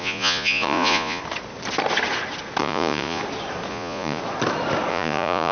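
Tennis rally on a hard court: several sharp racquet-on-ball strikes and bounces about a second apart. Crowd noise swells near the end as the point finishes.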